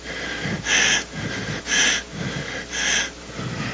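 A man breathing into a handheld microphone, faint, with a short breath about once a second.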